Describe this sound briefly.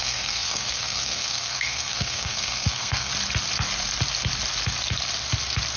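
Chopped onion and tomato sizzling steadily in hot oil in a frying pan while being stirred with a wooden spoon, with scattered clicks of the spoon against the pan.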